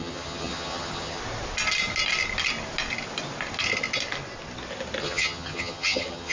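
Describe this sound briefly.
A spoon scraping seeds and stringy pulp out of a halved squash.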